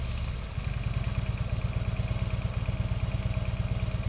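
The 103-cubic-inch V-twin of a 2011 Harley-Davidson Road Glide Ultra idling with a steady, even pulse, settling down from a blip of the throttle in the first second.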